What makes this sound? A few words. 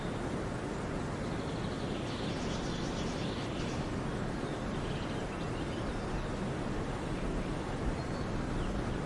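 bird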